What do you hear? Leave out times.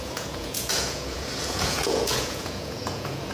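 A knife slicing through packing tape and the plastic courier wrapping of a parcel: scattered sharp scrapes and crackles.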